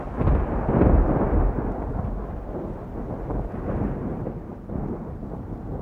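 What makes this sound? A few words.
rumble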